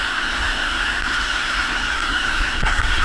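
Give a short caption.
Mountain stream water rushing steadily over rocks and through a sluice box's riffles.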